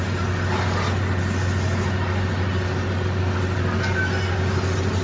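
A machine running with a steady low hum, and a few faint light clinks from metal parts being handled.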